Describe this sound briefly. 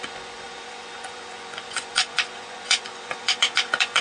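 Chef's knife chopping a green pepper on a wooden cutting board.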